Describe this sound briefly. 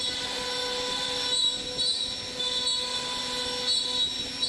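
CNC router spindle running with a steady whine of several tones while its bit cuts along a wooden plank, with a rough cutting noise underneath.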